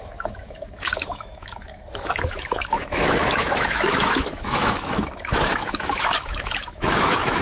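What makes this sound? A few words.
water splashing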